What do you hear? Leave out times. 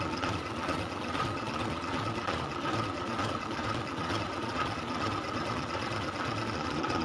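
Engine-like running sound of a homemade toy tractor pulling a loaded trolley. It starts abruptly as a steady rumble with a thin whine.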